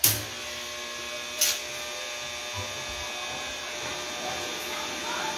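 An arc welding machine switches on with a sharp click, and its transformer then hums steadily with many overtones. A second click follows about one and a half seconds in.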